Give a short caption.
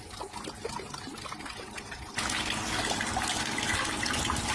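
Water from a hose spraying and splashing onto a spinning bottle-cap water wheel in a plastic tub of water, a steady splashing and trickling.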